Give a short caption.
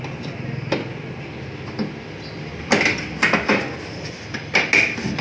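Scattered plastic clicks and knocks from an HP M1005 MFP laser printer's casing being handled and a rear cover panel fitted and pressed into place.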